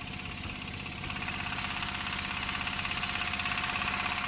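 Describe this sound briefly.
A fishing boat's engine running steadily.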